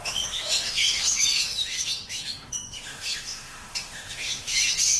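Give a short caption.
A flock of lovebirds chirping and squawking, many short high calls.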